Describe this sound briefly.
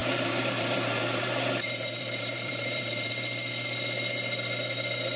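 Gryphon C-40 wet diamond bandsaw switched on, its motor starting abruptly and running with a steady hum and a high hiss.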